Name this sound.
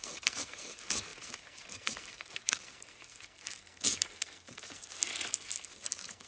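hand saw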